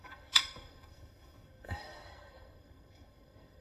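Aluminium beer can being opened: a sharp click of the pull tab about half a second in, then a softer hiss near two seconds that fades away.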